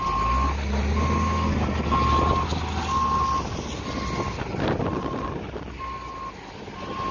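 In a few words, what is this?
reversing alarm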